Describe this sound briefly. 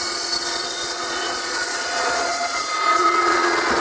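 Evolution dry-cut metal chop saw with a toothed blade cutting through a steel tube.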